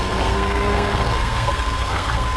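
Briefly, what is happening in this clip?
Miniature electric water pump running, its stream of water pouring steadily from the outlet pipe into a plastic tub of water.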